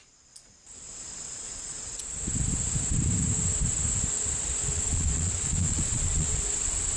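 Insects trilling steadily on one high note, starting about a second in, over an uneven low rumble that builds from about two and a half seconds.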